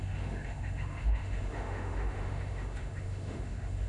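A chorus of forest birds calling, with many short chirping and whistled notes overlapping, over a low steady hum.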